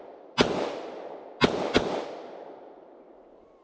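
Three 9mm shots from a Ruger Security-9 pistol: one about two-thirds of half a second in, then two close together about a second later. Each crack is followed by a long echo that dies away over the next couple of seconds.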